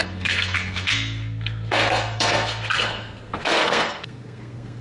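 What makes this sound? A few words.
toy blocks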